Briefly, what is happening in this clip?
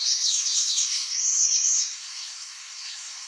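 Palm tanager singing.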